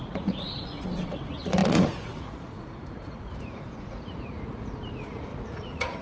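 A cordless drill briefly driving a screw into the wooden fascia board, one short loud burst about one and a half seconds in. There is a single sharp tap near the end, and birds chirp faintly throughout.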